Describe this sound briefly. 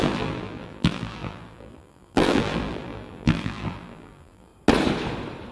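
Brothers Pyrotechnics Daredevil 16-shot 500 g fireworks cake firing.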